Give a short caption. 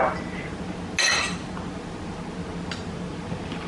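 A metal fork clinking against a bowl of couscous.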